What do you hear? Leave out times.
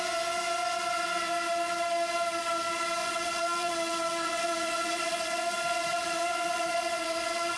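Wingsland S6 pocket quadcopter hovering, its small propellers giving a steady high-pitched whine with a slight waver in pitch.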